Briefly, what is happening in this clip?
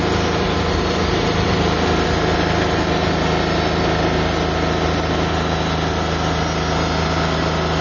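A portable band sawmill's engine runs steadily under load while the band blade cuts a board off a cant.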